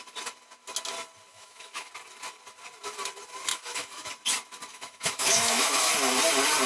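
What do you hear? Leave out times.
Small taps and rustles of handling a paper template and leather.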